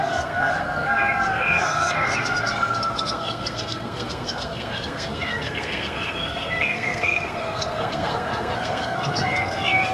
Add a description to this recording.
Dawn (rooster) chorus on the riverbank. To the right are sounds from this side of the river and to the left you can hear animals (including donkeys) from the other side of the river. Occasionally to the right you can also hear the footsteps and rustling of a stray dog curious about the recording process. (Recorded w/ Audio-Technica BP4025 on SD 633)